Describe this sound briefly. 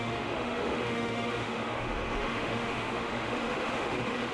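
Seibu Shinjuku Line commuter train passing over a level crossing.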